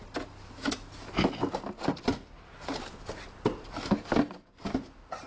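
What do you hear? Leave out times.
Hand tools working on metal parts in a car's engine bay, with irregular clicks, knocks and rattles.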